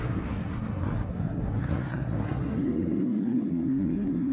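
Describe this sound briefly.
Motocross bike engine heard from the rider's helmet, revving up and falling back again and again as it accelerates and shifts through the gears, over a steady rush of wind.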